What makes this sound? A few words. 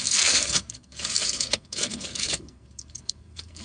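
aluminium foil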